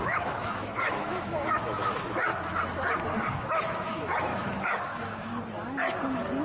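A dog barking repeatedly at a protection helper, sharp single barks about every two-thirds of a second.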